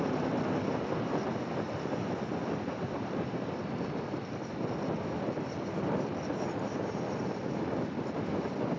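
Wind rushing over the microphone at road speed, with an Aprilia Tuono V4 1100's V4 engine running beneath it. The engine note starts to climb near the end.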